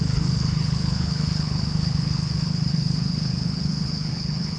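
Steady outdoor background: an even, high-pitched drone over a low steady hum, with no distinct calls or knocks.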